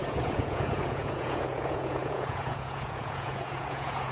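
Fishing boat's engine running with a steady low drone under the rush of wind and water past the hull of the moving boat.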